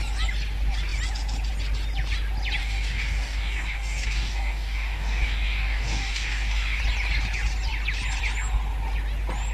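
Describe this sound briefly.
Wild birds chirping and calling in a dense chorus of short, high chirps.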